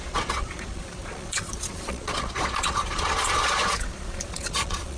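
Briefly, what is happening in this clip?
Close-up chewing of a bite of a McDonald's burger with lettuce: a run of small crisp crunches and wet mouth clicks.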